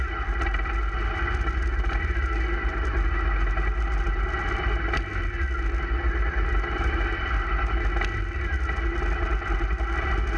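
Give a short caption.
Motorcycle engines running as a group of bikes pulls away and rides along the street, heard from a camera mounted on one of the motorcycles, with a steady low rumble throughout.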